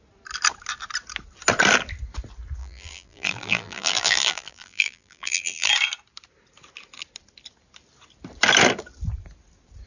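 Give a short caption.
Die-cast toy cars being handled, clattering and clinking in short bursts separated by quiet pauses.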